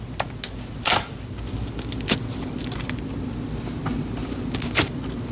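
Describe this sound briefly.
Thick Elmer's glue slime being pressed, folded and stretched by hand, giving scattered sharp bubble pops and clicks.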